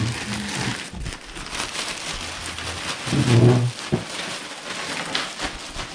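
Plastic poly mailer bag crinkling and rustling as a bubble-wrapped plush toy is worked into it by hand. There is a brief low muffled sound about three seconds in.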